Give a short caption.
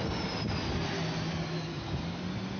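Tram pulling away from a stop amid street traffic.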